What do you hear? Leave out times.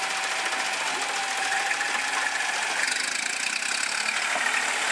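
Vintage road roller's engine running.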